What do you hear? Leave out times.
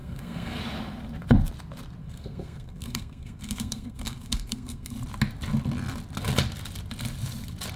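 Plastic shrink-wrap being torn and crinkled off a photobook, with sharp crackles and rustles.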